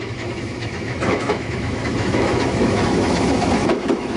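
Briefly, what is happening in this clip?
A Merseyrail electric train passing.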